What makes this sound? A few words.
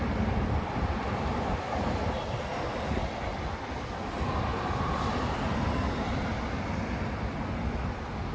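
road traffic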